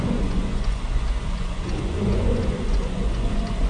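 Steady low electrical hum with a faint hiss and a few faint ticks: the background noise of the recording between spoken phrases.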